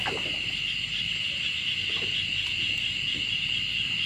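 Crickets trilling together in a steady, high-pitched chorus that doesn't let up.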